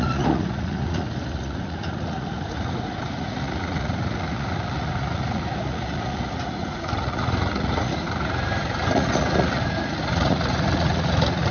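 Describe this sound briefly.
Sonalika tractor's diesel engine running steadily.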